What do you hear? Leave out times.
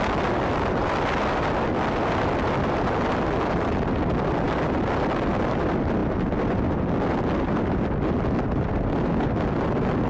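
Steady rush of wind on the microphone and road noise from a moving car, heard from inside the car.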